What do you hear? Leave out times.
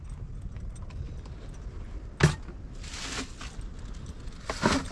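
Kitchenware being handled during cooking.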